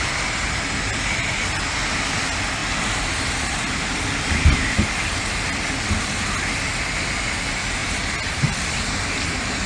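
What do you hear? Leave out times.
Garden hose spray nozzle running steadily, a fine spray of water hissing onto raw fish fillets on a tabletop. A few short knocks come as the wet fillets are handled.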